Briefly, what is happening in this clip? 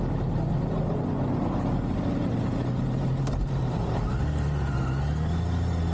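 Honda CBR650R inline-four engine idling steadily.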